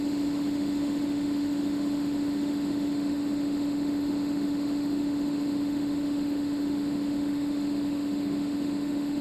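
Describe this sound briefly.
HVLP paint-spray turbine running with a steady hum and a strong single drone, under the hiss of the spray gun laying on a wet coat of finish.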